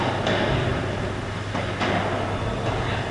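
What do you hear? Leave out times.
Padel balls being struck by rackets and bouncing off court and glass, a string of sharp, irregularly spaced pops, about six, each ringing on in an echoing indoor hall.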